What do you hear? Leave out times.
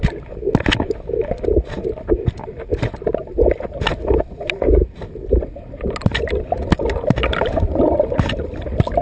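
Muffled underwater water noise through a GoPro's waterproof housing, on a golden retriever swimming and paddling in the sea.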